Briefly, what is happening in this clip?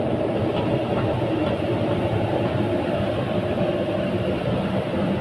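Aluminium melting furnace running with a steady, loud mechanical noise and a low hum.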